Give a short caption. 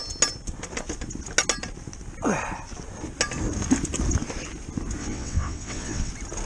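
Wooden five-bar field gate being handled.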